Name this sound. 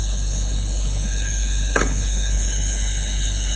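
hair trimmer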